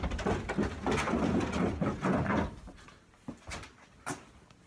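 Muffled rustling and bumping of a phone carried in the hand while walking, fabric rubbing over the microphone. It dies down about three seconds in to a few faint knocks.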